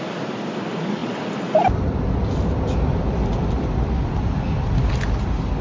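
Steady background room noise and hiss with a short blip about one and a half seconds in. There the background turns deeper and rumbling, and a few faint clicks follow.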